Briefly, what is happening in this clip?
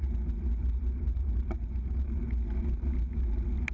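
Loud, steady wind buffeting and road rumble on a bicycle-mounted camera while riding a road bike.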